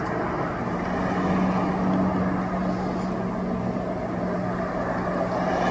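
A steady low mechanical hum over an even background rush of noise.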